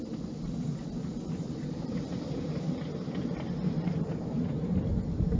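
Miniature railway locomotive running along the track, heard from the train behind it: a steady running hum with hiss and faint regular clicks of the wheels on the rails.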